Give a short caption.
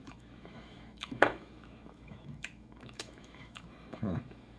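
Chewing and biting of turkey wing meat and cheesy spinach casserole, with scattered soft wet clicks and smacks from the mouths.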